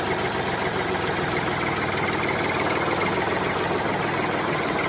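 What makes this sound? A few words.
tractor engine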